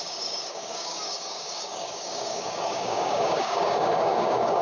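Angle grinder grinding a forged steel axe head held in a vise, its high whine fading out about two seconds in. After that a louder steady rushing noise takes over.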